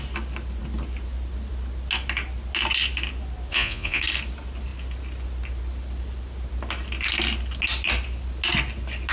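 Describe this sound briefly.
A Bengal kitten batting a small hard object around a dry ceramic sink basin.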